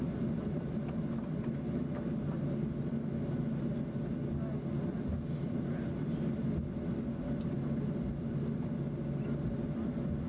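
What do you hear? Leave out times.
Steady cabin drone of a Boeing 737-800 taxiing, its CFM56-7 engines running at low power with a constant low hum, heard from inside the cabin over the wing.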